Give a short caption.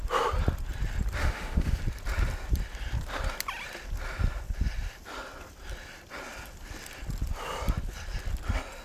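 Mountain bike riding over a bumpy dirt trail: a continuous rattle and knocking of the bike with tyre noise, under a steady low rumble of wind on the camera microphone.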